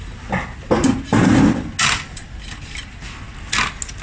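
Plastic cable connectors being unplugged from a printer mainboard: a handful of sharp clicks and knocks with the rustle of cables being handled, the loudest knock about one and a half seconds in.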